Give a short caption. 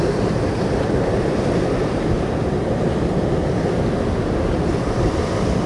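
Sea surf washing against the rocks, with wind buffeting the microphone.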